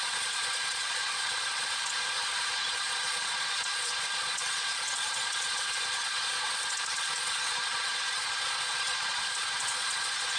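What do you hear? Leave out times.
Knife slicing button mushrooms on a plastic chopping board: light, irregular clicks of the blade meeting the board, over a steady background hum.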